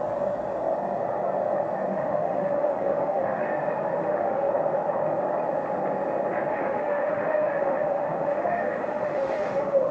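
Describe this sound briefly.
A steady, noisy drone from an old documentary film's soundtrack played over loudspeakers, slowly growing louder.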